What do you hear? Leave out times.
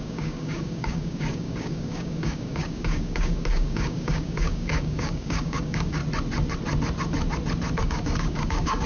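Flat paintbrush scratching back and forth on a small textured canvas in quick, repeated short strokes, blending the paint.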